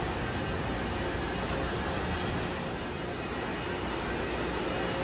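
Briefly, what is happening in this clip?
Steady running hum of Haramain high-speed trains standing at the platform, a rushing sound that grows slowly louder.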